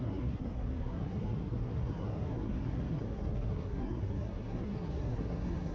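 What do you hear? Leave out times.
Steady rush of churning white water pouring out below a canal spillway, with wind buffeting the microphone.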